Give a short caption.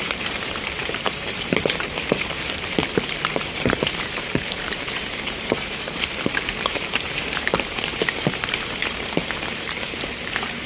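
Steady rain: a soft hiss with individual raindrops striking a surface as scattered, irregular sharp taps.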